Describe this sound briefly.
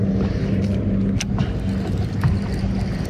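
Boat motor running with a steady hum.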